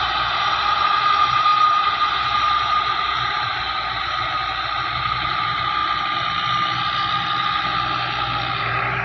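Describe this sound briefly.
Tractor engine running steadily under load while it drives a tractor-mounted rotavator tilling the soil, with a steady high whine over the engine note.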